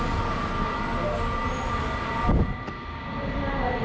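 Steady mechanical hum and whine holding several tones over a low rumble, with a single thump about two and a half seconds in.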